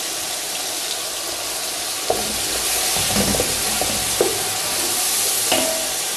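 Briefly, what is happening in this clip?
Raw chicken pieces sizzling and frying in hot oil with ginger-garlic paste in an aluminium pot, a steady frying hiss, as the pieces go in and a wooden spoon stirs them, with scattered short knocks.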